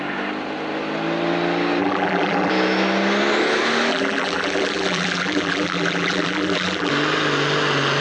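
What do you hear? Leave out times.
John Deere 6030 pro stock pulling tractor's six-cylinder diesel at full power hauling the weight-transfer sled.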